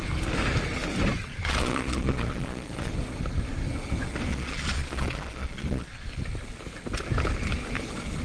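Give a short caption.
Wind buffeting an action camera's microphone over the rumble and rattle of a mountain bike descending a dirt trail at speed, with frequent knocks from the bike hitting bumps.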